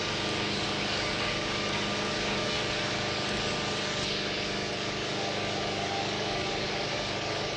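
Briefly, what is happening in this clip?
Concrete-brick-making machinery running.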